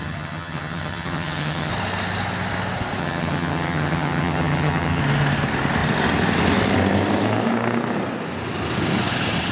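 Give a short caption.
Scania R500's V8 diesel engine pulling a loaded-looking livestock semi-trailer, accelerating and easing off as the truck drives around. Its pitch climbs and falls back several times as it shifts and turns.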